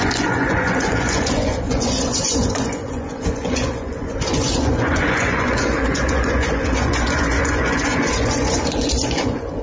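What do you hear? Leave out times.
A seasoning shaker shaken over raw flounder fillets: light rattling and granules pattering onto the fish and paper, in several spurts.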